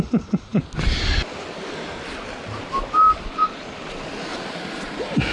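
Whistling: a quick run of about five short falling notes, then three brief high notes about three seconds in, over a steady faint hiss of sea and wind.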